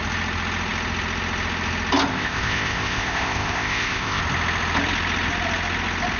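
Mahindra 1635 HST tractor's diesel engine running steadily while the backhoe is worked by its hydraulics. A sharp clank about two seconds in and lighter knocks midway and near the end come as the boom and bucket move.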